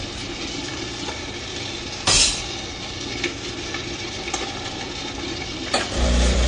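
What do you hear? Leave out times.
Metal clinks and a few sharp knocks of a portafilter and espresso tools being handled at the counter.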